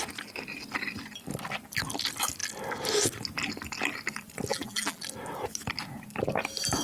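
Close-miked eating sounds: chewing and sipping spicy ramen broth, with the wooden spoon dipping in the broth and clicking against the ceramic bowl in short, scattered clicks.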